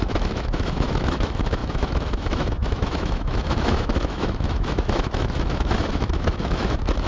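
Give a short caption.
Car driving at speed, heard through a rear-mounted GoPro: steady wind buffeting on the microphone over a constant rumble of road and engine noise.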